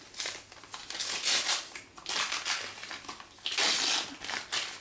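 Gift wrapping crinkling and rustling as a small wrapped parcel is opened by hand, in a series of irregular bursts, the loudest about four seconds in.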